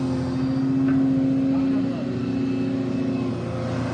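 Volvo excavator's diesel engine running steadily at work, a constant drone that eases slightly about halfway through.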